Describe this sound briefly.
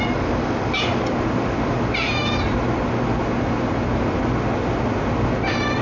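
Domestic cat chirping at a laser dot on the ceiling, the excited call cats make at prey they cannot reach.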